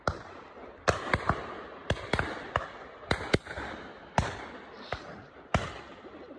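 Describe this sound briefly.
Shotguns firing at driven pheasants: a rapid, irregular run of shots from several guns, some close and loud, others fainter and farther down the line, each one trailing off.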